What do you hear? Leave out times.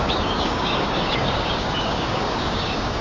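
Outdoor dawn ambience: birds chirping and calling over a steady rush of background noise.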